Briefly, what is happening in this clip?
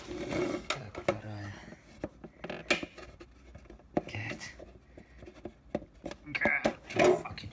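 Hard plastic containers being handled: several sharp, separate clicks and knocks as plastic boxes knock against each other and the floor, with low mumbled speech in between.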